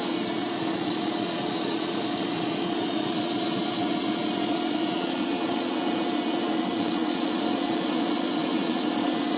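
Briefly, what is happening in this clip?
Vacuum cleaner motor running with a Flowbee haircutting attachment on its hose: a steady hum with an airy rush.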